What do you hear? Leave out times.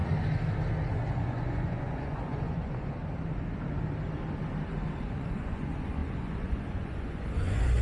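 Road traffic: vehicle engines and tyres, a steady wash that slowly builds and eases off.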